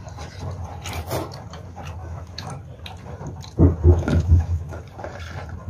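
Soft, irregular wet clicks and smacks of food being handled and eaten, with a louder cluster about three and a half seconds in.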